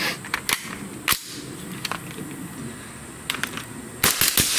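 Suppressed 9mm carbine firing 147-grain full metal jacket rounds: three quick shots in about half a second near the end. Before them come a few sharp metallic clicks as a magazine goes in and the rifle is readied.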